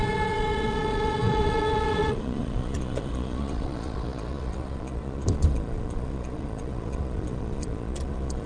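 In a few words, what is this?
car horn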